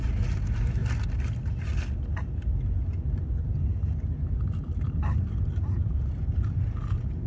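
Steady low rumble of a car heard from inside the cabin, with scattered small clicks and rustles of a paper food box and sauce cup being handled, and chewing.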